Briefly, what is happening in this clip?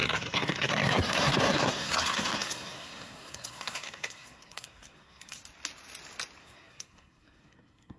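A dead tree splintering and crashing to the ground as an elephant pushes it over.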